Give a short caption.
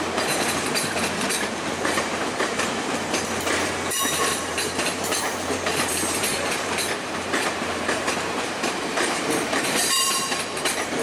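Stainless-steel passenger cars of VIA Rail's The Canadian rolling slowly past, their steel wheels clattering over rail joints and switches.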